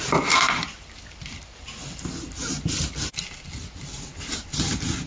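Chef's knife slicing through dried biltong on a wooden cutting board, the blade rasping through the hard, dry meat and scraping the board. There are a couple of sharp knocks of the blade on the wood about half a second in.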